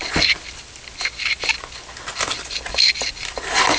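Box and wrapping of an acrylic desk organizer being opened by hand: a crinkling rush that stops a moment in, then scattered light clicks, taps and rustles as the packaging is handled.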